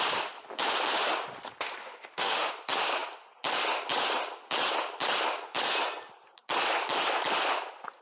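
Semi-automatic pistol fired in rapid strings at close range, about three to four shots a second with short pauses between strings: a shooter running a timed IPSC course of fire.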